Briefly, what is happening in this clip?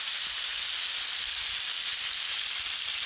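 Sea bass steaks sizzling in spiced oil and lime juice in an enamelled cast-iron skillet, still frying just after the heat is switched off. A steady hiss with fine crackling.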